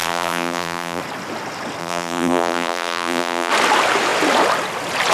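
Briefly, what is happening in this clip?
Small sea waves washing onto the shore.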